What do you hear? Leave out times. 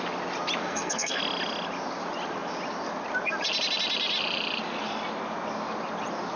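Small birds chirping.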